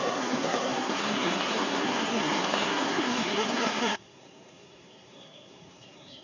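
Small rocky mountain stream running over stones, a loud steady rush of water that cuts off suddenly about four seconds in. A quiet background follows, with a few faint high chirps.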